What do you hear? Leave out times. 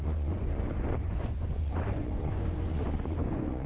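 Small outboard motor running under way with a steady low drone, mixed with wind buffeting the microphone and waves splashing against the fibreglass hull.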